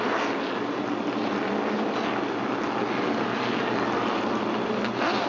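Several pro race trucks' crate engines running together on the oval, a steady mechanical drone, with one passing louder a little past five seconds in.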